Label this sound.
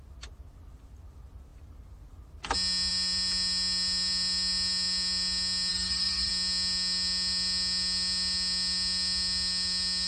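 buzzer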